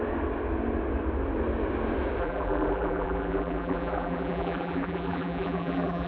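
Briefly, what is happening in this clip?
Airbus A380's four jet engines at take-off thrust as it rolls, lifts off and climbs out.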